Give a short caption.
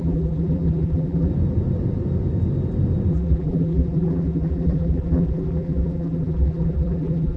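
Steady engine and airflow roar inside the cabin of an Airbus A320-family jet airliner climbing after takeoff, deep and unbroken.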